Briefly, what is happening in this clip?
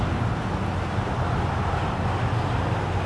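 Steady expressway traffic noise: a continuous mix of car engines and tyre noise.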